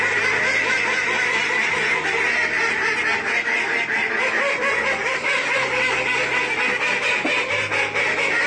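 A flock of domestic ducks quacking continuously, many calls overlapping at once with no pause.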